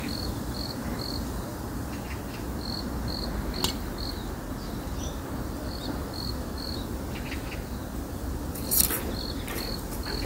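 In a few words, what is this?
cricket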